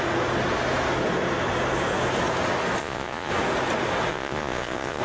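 Large hydraulic excavator running loud and steady under load, with a low engine hum, as its toothed bucket digs and scrapes through loose rock rubble.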